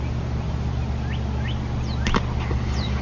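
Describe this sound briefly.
A songbird singing: a few scattered chirps.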